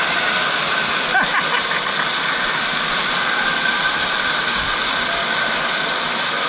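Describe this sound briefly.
Steady din of an indoor waterpark: a constant hiss and mechanical hum.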